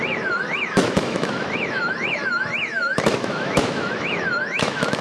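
Aerial firework shells bursting overhead: a string of sharp bangs over a steady crackling hiss. Through it, a car alarm wails up and down about twice a second.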